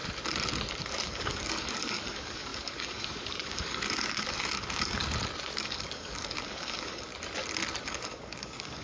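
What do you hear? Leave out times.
Steady crackling, crunching noise of movement along a gravel path, with scattered clicks and occasional low bumps.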